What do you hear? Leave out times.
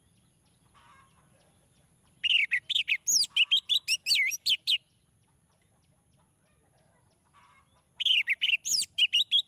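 Male orange-headed thrush singing: four bursts of quick, varied, whistled phrases with pauses between them.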